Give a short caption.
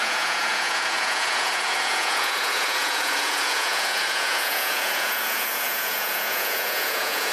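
Class 150 Sprinter diesel multiple unit pulling out and running away along the track, a steady rumble of its underfloor diesel engines and wheels on the rails.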